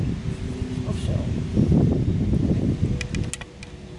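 Mostly speech: a short spoken question in Dutch over low wind rumble on the microphone. Near the end comes a quick run of four or five light clicks.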